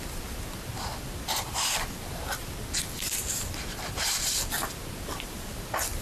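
A small blade scratching and slicing at the paper seal tabs on a cardboard phone box: a few faint, short scratchy sounds, the loudest about one and a half seconds in, around four seconds in and once more near the end.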